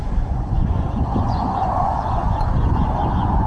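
Outdoor background noise: wind rumbling on the microphone, with a steady distant hum that swells from about one and a half seconds in.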